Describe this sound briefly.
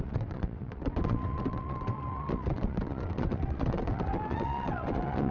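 Aerial fireworks bursting in a dense, rapid barrage of bangs and crackles.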